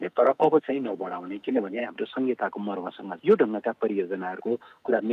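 Speech: a man talking in Nepali without a break, in a thin, narrow-band recording.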